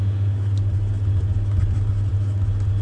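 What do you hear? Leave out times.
A steady low hum, with faint scratches of a pen writing on paper.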